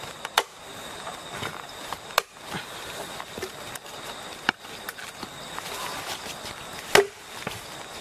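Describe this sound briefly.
Hatchet chopping into a timber block, knocking out the wood left between closely spaced chainsaw cuts.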